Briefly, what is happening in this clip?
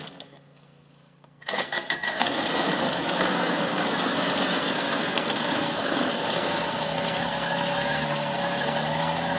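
Kubota BX compact tractor's diesel engine cranked on its starter after running out of fuel.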